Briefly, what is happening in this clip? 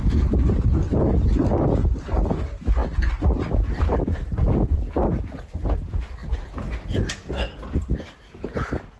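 Running footsteps with heavy panting and rumbling handling noise on a hand-held phone's microphone.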